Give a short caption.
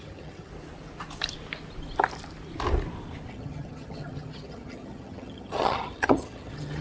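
Coarse salt being rubbed by hand into the scored flesh of a large raw fish, making a gritty, wet crunching.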